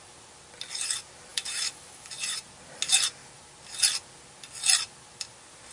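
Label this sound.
file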